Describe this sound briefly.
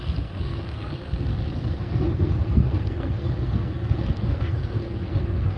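Wind rumble on a bicycle-mounted microphone together with tyre noise from riding along an asphalt cycle path.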